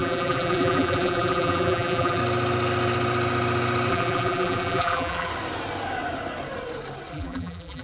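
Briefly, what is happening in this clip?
Taig micro lathe running with a steady motor hum and whine.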